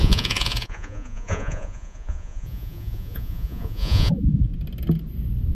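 BMX bike tyres rolling on concrete, with low wind rumble on the microphone. A rapid mechanical ticking stops sharply about a second in, and a few light knocks follow.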